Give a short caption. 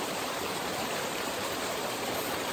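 A small rocky mountain stream rushing and splashing over stones and a small cascade, a steady rush of water.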